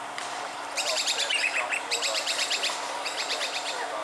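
A bird calling in three bursts of rapid repeated notes, the first starting about a second in.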